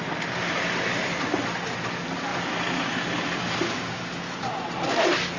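Steady background noise with a low steady hum and a few faint clicks, rising to a brief louder whoosh about five seconds in, like traffic passing a street stall.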